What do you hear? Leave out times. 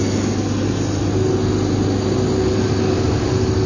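Laser cutter running while it cuts a compressed foam sheet: a steady low hum from the machine, with the head's drive motors whining in short high tones and brief rising and falling glides as the gantry moves.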